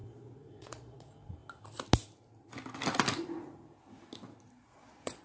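Lipstick tubes and caps clicking and knocking as they are handled, with a few separate sharp clicks, the loudest about one and a half seconds in, and a brief rustle about two and a half seconds in.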